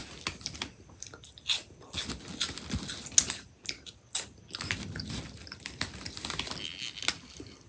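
Small plastic toys being handled close to the microphone: a run of irregular clicks, crackles and rustles against the bed cover.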